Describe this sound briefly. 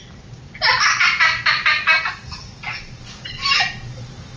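A young woman laughing hard in several fits of high-pitched, pulsing laughter with short pauses between them, heard over a video-chat call.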